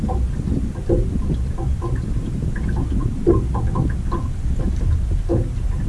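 Wind rumbling on the microphone aboard an anchored fishing boat, with scattered small taps and knocks as a rod is handled in its holder on the gunwale. A faint steady hum comes in near the end.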